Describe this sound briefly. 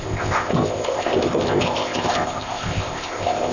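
Sea water slapping and trickling against the hull of a drifting fishing boat, uneven in level, with a few sharp clicks.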